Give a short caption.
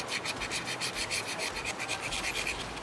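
Carbide scraper blade scraping old gasket residue and rust off a cylinder head's intake-side gasket surface in quick, repeated strokes, cleaning it down to a smooth face for the new gaskets to seat against.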